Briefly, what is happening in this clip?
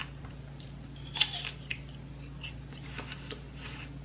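Chewing and biting into fresh fruit.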